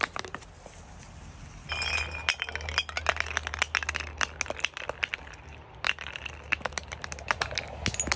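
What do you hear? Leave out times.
Liquid-filled plastic and glass bottles tumbling down concrete steps: a long run of irregular knocks, clinks and crackles as they bounce from step to step, with bottles bursting and breaking on impact. The sound changes abruptly several times as one bottle drop gives way to the next.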